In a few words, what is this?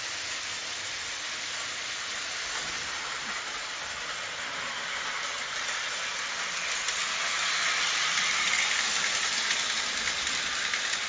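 model train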